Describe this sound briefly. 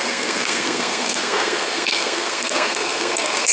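Scattered small clicks, snips and scrapes of pliers and fingers working a small speaker's voice coil free from its corrugated spider.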